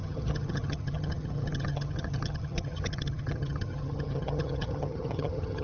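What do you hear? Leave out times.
Motorcycle engine running while riding over a rough dirt track, with heavy wind rumble on the camera microphone and frequent short clattering knocks from the bike.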